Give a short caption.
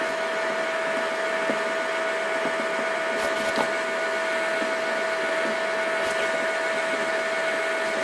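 Steady electrical hum and hiss.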